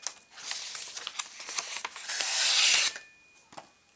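A freshly sharpened Shun cleaver slicing through a sheet of printer paper in a paper test of the repaired edge: a rasping, hissing cut that builds to its loudest near the end of the stroke and stops abruptly about three seconds in.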